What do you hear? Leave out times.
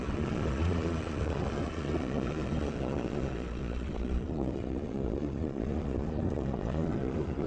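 Heavy diesel machinery engine running steadily, with wind on the microphone.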